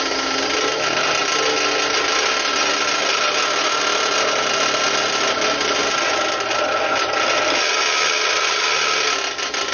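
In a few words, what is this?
drill press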